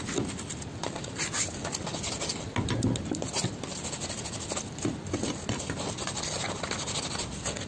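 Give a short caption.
A toothbrush scrubbing a clear plastic phone case coated in a baking soda and cola paste: faint rubbing and scratching in uneven bursts.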